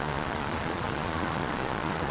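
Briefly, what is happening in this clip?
Steady rain falling, an even hiss.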